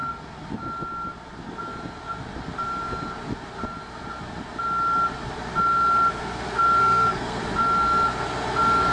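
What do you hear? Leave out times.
JLG 450AJ boom lift's motion alarm beeping over and over at one steady pitch while the boom is worked.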